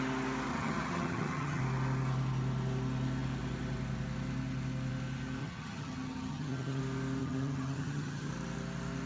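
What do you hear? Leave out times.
Ferris walk-behind commercial lawn mower's engine running steadily as the mower is pushed along, its level rising and falling slightly.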